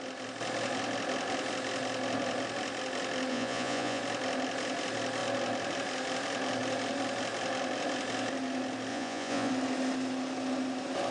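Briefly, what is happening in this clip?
Battering and breading machine for skewered food running.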